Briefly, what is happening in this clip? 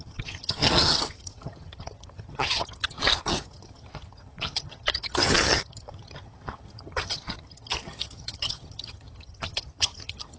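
Mouth sounds of eating noodles in black bean sauce.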